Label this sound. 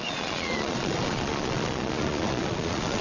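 ocean surf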